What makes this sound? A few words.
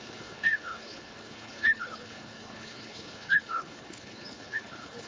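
bird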